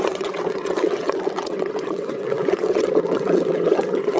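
Blender running at a steady speed, churning chunks of fruit in coconut milk, with a steady motor hum under the liquid sloshing.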